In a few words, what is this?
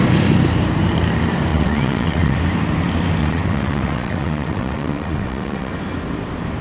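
traffic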